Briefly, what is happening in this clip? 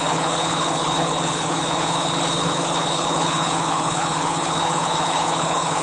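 Walkera Voyager 3 quadcopter's electric motors and propellers whining steadily, heard from the aircraft's own camera.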